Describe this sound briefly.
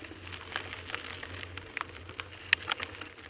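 Bicycle rolling along a loose gravel road: tyres crunching over the stones and the bike rattling.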